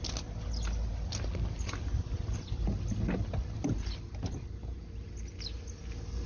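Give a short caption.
Volkswagen Polo Vivo 1.4 engine idling, a steady low hum, under many sharp clicks and knocks.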